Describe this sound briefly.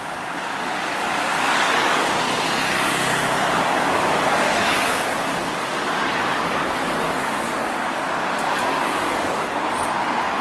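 Cars driving past close by one after another as road traffic moves off again.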